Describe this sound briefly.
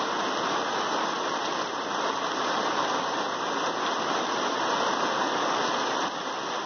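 Heavy storm rain pouring down steadily, a dense, even hiss.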